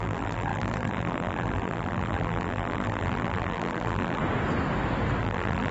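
Steady outdoor background rumble and hiss, with a few faint ticks about a second in.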